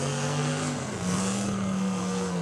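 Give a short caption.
Demolition derby car's engine revving under load.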